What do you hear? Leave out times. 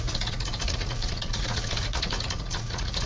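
Rapid, irregular clicking and tapping, dense throughout, over a steady low hum.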